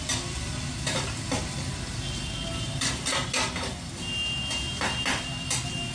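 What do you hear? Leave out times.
Steel spatula stirring and scraping an onion, tomato and green-chilli mixture in a small stainless steel pan, making irregular sharp metal-on-metal clinks over a light sizzle of frying.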